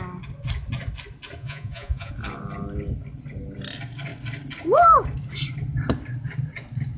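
Small plastic toys being handled on a hard floor, with light clicks and taps throughout. A child's voice makes a short sound near the third second, and about five seconds in a louder rising-then-falling vocal sound, the loudest moment.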